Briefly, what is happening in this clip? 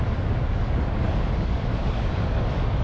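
Car driving at steady speed: continuous road and tyre noise with a deep engine and road rumble.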